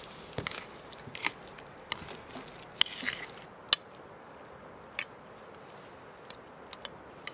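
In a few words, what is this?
utensil on bowl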